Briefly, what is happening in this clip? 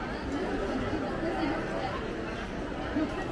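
Crowd chatter: many voices talking at once, a steady babble in a busy shopping-mall food court.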